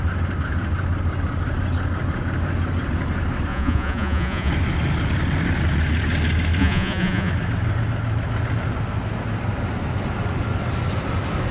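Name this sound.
diesel locomotive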